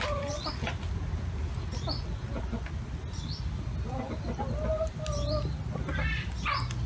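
Chickens clucking in a series of short calls, with a few light clicks of metal tongs against the wire grill rack.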